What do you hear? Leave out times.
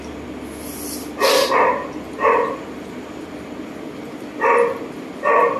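A dog barking on and off, about ten short barks at irregular intervals, some in quick pairs.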